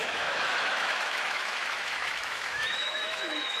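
Stand-up comedy audience laughing and applauding in a steady wash after a punchline. Near the end a man's high-pitched, drawn-out laughing cry breaks in, turning into an "Oh".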